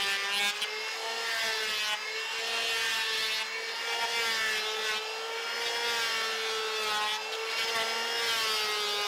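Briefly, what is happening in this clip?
Electric hand planer shaving a wooden plank: the motor runs at a high whine whose pitch sags and recovers again and again as the blades bite into the wood.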